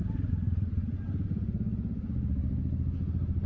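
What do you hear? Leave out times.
A motor vehicle's engine running close by, a steady low pulsing throughout.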